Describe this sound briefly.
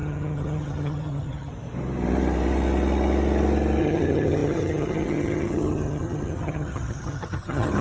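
Mack E6 inline-six diesel pulling the truck on the road, heard from inside the cab, now running after its injection pump drive gear was retimed to the camshaft.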